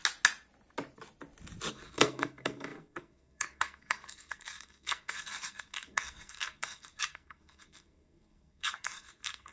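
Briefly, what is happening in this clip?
A wooden toy knife cuts through hook-and-loop-joined plastic play fruit and vegetables, and the halves are torn apart in short raspy rips. Sharp clicks and knocks come as the plastic pieces and knife tap together and are set down.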